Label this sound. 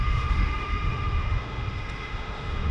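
e-bike motor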